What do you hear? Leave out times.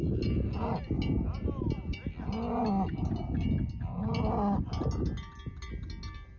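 Charolais cattle mooing repeatedly.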